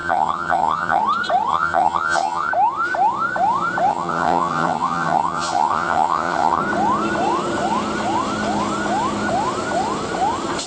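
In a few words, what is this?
siren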